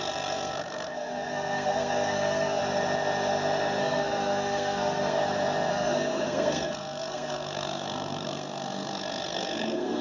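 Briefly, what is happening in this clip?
Electric motor running a white grinding wheel, with a rubber flip-flop sole held against it to finish its edge.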